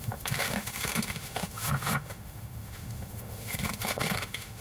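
A deck of cards being shuffled by hand: soft rustling and light card snaps, with a couple of sharper clicks about two seconds in and around four seconds.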